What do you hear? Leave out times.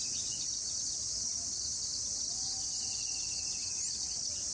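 Bulbul nestlings chirping rapidly as they beg in two bouts, over a steady high drone of insects.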